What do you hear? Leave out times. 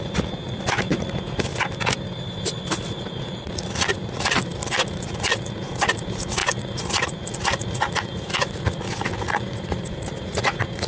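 Kitchen knife cutting bottle gourd on a wooden cutting board: irregular knocks of the blade against the board.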